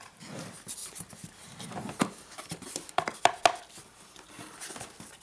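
Hands opening a small cardboard camera box: cardboard flaps and the inner tray scraping and rustling, with a few sharp taps and clicks between about one and a half and three and a half seconds in.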